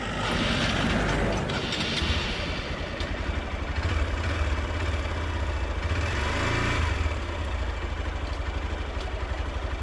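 Hero XPulse 200's single-cylinder, air-cooled 200 cc engine started and idling with a steady, even pulse, briefly louder about two-thirds of the way through. A passing vehicle is heard about half a second in.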